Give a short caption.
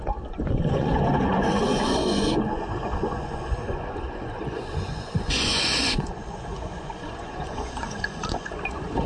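Scuba diver breathing through a regulator underwater: short hissing inhalations alternate with longer bubbling exhalations, several breaths in a steady rhythm.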